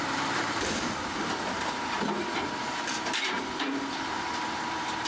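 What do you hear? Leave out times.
New Way Mammoth front-loader garbage truck running its hydraulics with a steady whine as the arms lift a dumpster over the cab, empty it into the body and lower it again.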